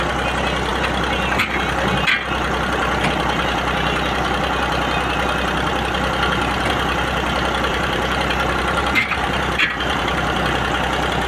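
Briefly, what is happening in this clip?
Tractor engine running steadily, driving a clay brick-making machine through its PTO shaft.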